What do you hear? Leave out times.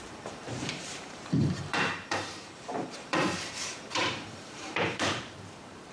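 Large wooden blackboard ruler knocking against a chalkboard as it is set in place, with chalk scraping along its edge to draw straight lines.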